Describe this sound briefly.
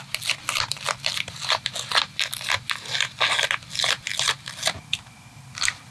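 Knockoff Lego-compatible plastic bricks being clicked and snapped together by hand: quick runs of sharp clicks broken by a few short pauses.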